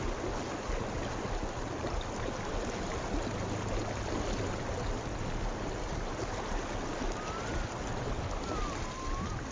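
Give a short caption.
Shallow mountain river rushing over rocks around the wading angler's legs, a steady loud wash of moving water with wind buffeting the microphone.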